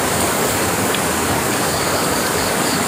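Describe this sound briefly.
Steady outdoor hiss with faint, high insect chirps.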